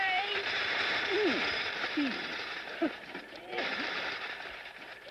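Short wordless vocal sounds, hums and exclamations, over a steady hiss that drops away about three and a half seconds in.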